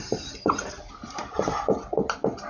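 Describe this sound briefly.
Dry-erase marker writing on a whiteboard: a quick, irregular run of short squeaks and taps as the letters are stroked out.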